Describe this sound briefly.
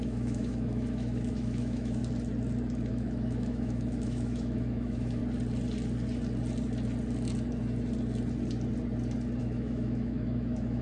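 A steady low hum holding one pitch, with faint scattered crackles above it.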